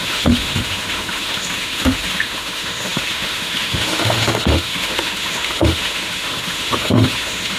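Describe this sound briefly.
Water running and pouring steadily, with a few scattered knocks and clatters.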